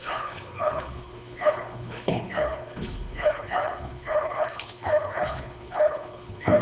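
A dog barking over and over, about two barks a second, with a few sharp clicks from plastic packaging being handled.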